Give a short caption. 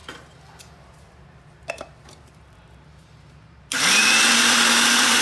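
A few light knocks as soaked urad dal is scooped into a steel mixer-grinder jar and the lid is fitted.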